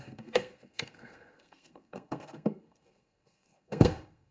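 Plastic lid and latches of an ICECO portable fridge-freezer being unlatched and handled: a few short clicks and knocks. About four seconds in there is one heavy thump.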